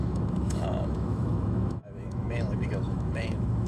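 Steady low road and engine rumble inside the cabin of a moving car, cut off abruptly about halfway through and returning over the next second.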